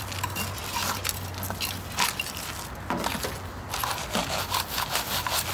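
Gravelly soil and small stones being scraped and stirred, a dense run of gritty scrapes, crunches and clicks. A low steady hum sits under the first half.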